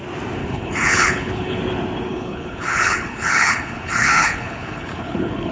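A bird calling with four harsh caws, one about half a second in and three in quick succession later on, over a low steady rumble.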